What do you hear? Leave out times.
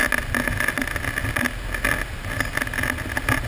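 Shallow river water gurgling and splashing over rocks, with many sharp clicks and knocks.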